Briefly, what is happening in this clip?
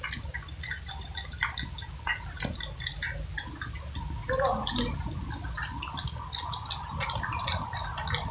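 Cats crunching dry kibble: a steady run of faint, irregular small crunches and clicks.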